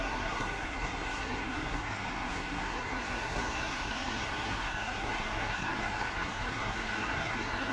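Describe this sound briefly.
Steady running noise inside a moving PKP Intercity passenger carriage: an even rumble of wheels on rails with a steady high whine over it and a few faint clicks.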